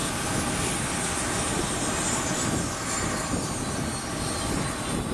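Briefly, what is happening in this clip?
Aircraft engines running on the ramp: a steady rumble.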